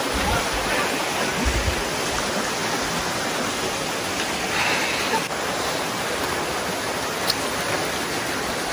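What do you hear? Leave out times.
Creek water rushing steadily over rocks. A few short low thumps on the microphone.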